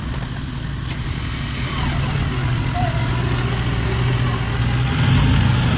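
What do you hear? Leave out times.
Toyota 79 Series Land Cruiser engine working steadily at low speed while crawling over rough off-road ground.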